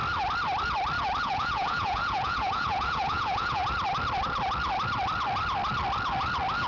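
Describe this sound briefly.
Police vehicle's siren sounding a continuous fast yelp.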